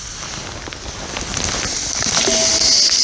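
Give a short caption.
Pork belly in a sweet soy-and-honey barbecue sauce sizzling in a frying pan over a small wood fire, with scattered crackles and clicks.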